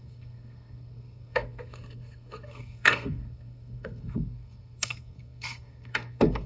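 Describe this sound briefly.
Steel combination square being handled and set against painted door trim.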